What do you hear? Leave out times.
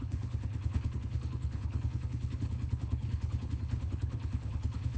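Suzuki Grasstracker BigBoy's 250 cc air-cooled single-cylinder four-stroke engine, warmed up, running through a DELKEVIC stainless slip-on silencer with its supplied baffle fitted, and very loud.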